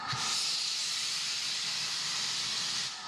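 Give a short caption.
GWR Manor class 4-6-0 steam locomotive starting its train.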